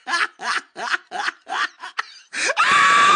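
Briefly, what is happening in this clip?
A person laughing in quick, even bursts.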